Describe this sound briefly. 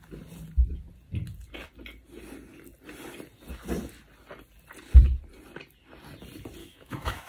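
A person biting into a chicken burger and chewing it close to the microphone: many small wet crunches and mouth clicks.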